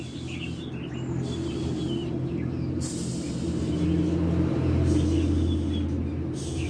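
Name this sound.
bulbul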